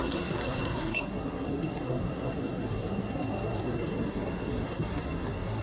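Steady rush of a clear mountain river flowing over boulders, with a few faint ticks and one short high squeak just before a second in.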